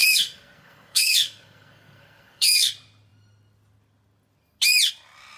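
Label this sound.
parakeet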